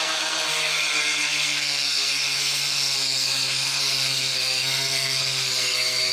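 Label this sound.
angle grinder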